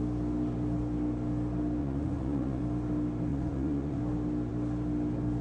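Steady hum of a workshop machine's electric motor running at constant speed, one strong tone with fainter tones around it and no change in level.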